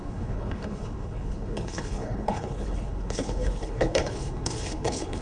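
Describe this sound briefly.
A spoon scraping thick sour cream out of a plastic tub into an enamel bowl, with a few light clicks and knocks of the spoon and the containers.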